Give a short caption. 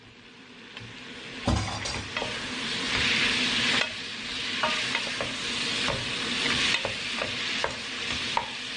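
Onions and bell peppers sizzling in oil in a pot, stirred with a wooden spoon.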